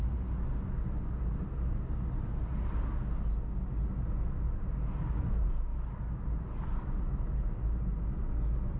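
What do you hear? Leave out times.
Steady low road and engine rumble of a car driving along a road.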